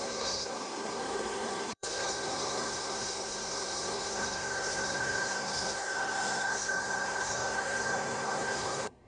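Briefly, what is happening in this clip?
A CNC-mounted trim router spindle runs with an eighth-inch spiral bit, milling a pocket into a walnut blank, a steady high whine under the hiss of the dust-collection hose. The cutting noise swells and eases repeatedly as the bit passes through the wood.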